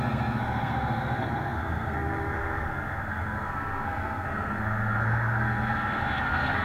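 A car being driven: a steady low engine hum under road and wind noise, which grows louder from about five seconds in.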